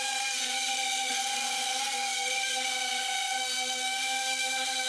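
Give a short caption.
Small quadcopter's brushless motors and 3.5-inch propellers whining steadily in flight, picked up by an on-board camera mic: a loud hum made of several even pitches over a hiss.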